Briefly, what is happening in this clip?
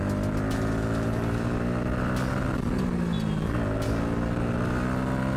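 Bajaj Pulsar NS200's single-cylinder engine running under way.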